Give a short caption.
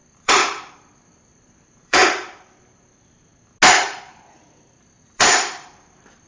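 Sledgehammer striking a tube set over a connecting rod, driving a corroded, seized piston down out of a Mopar 400 engine block's cylinder.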